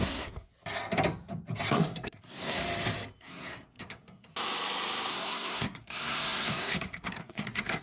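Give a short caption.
Cordless drill running in repeated short bursts at a bolt-latch bracket on a metal door frame. A high motor whine rises as it spins up, and the runs end in a string of quick on-off blips.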